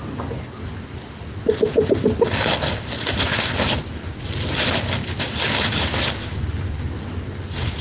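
Rooster giving a quick run of about seven low clucks about one and a half seconds in. Dry grass and leaves rustle and crunch on and off after it.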